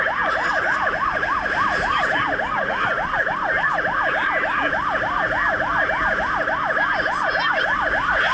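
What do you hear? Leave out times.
A fire truck's siren, heard from inside the cab while the truck is under way on an emergency response.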